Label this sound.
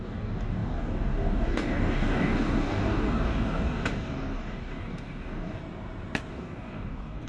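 footsteps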